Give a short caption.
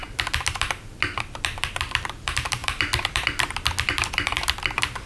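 Steady, fast typing on a custom mechanical keyboard fitted with lubed Durock POM switches, a POM plate and Akko XDA keycaps.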